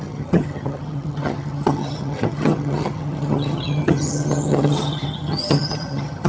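A series of sharp knocks or taps at irregular intervals, about seven in all, the loudest about half a second in. Small birds give a few short high chirps about two-thirds of the way through.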